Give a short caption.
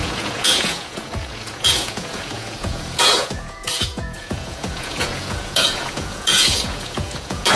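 A metal ladle scraping and clinking against an aluminium wok as a pan of fermented fish and vegetables is stirred, over the steady sizzle of the mixture heating toward the boil.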